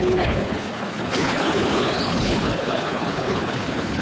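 Busy city street ambience: a steady wash of urban noise with voices of passers-by. The background changes abruptly about a second in, and a faint short rising chirp sounds near the middle.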